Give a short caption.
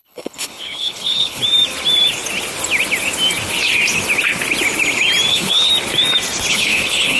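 Songbirds chirping and trilling: many short, quick phrases and repeated rising chirp figures over a light hiss.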